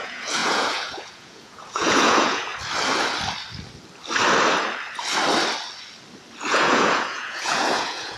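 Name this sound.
sea waves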